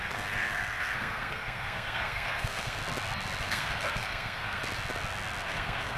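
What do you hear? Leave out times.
Indistinct murmur of people's voices over a steady background hiss, with no clear words and no distinct events.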